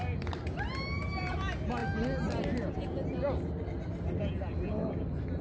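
Players and spectators calling out and chattering across an open softball field. There is one high, drawn-out shout about half a second in and a single sharp knock about three seconds in.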